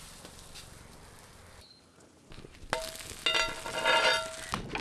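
Rice roti cooking on a hot iron tawa over a wood fire, with a faint, even sizzle. About three seconds in, a knock, then a metal spatula scraping on the tawa with a ringing, squealing tone.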